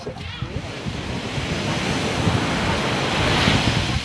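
Wind rumbling on a phone's microphone with surf washing on a beach, a rushing noise that grows louder toward the end and then cuts off suddenly.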